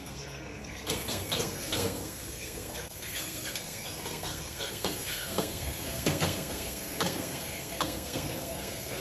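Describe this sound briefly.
Stir-frying in a wok: a metal ladle scraping and clanking against the wok many times at an uneven pace, over a steady hiss of food sizzling on a gas burner.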